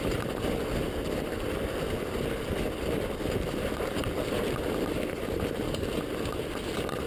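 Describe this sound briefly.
Mountain bike ridden over fresh, loosely packed snow on a rooty, rocky trail.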